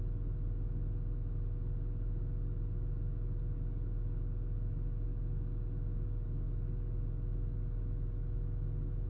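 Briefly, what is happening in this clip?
CAT loader's diesel engine running at a steady speed: a constant low drone with a steady higher hum above it.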